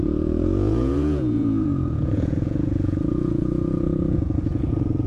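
Daytona 190 pit-bike engine running close by, a four-stroke single. About a second in it revs up and drops back, then it carries on at a steady speed.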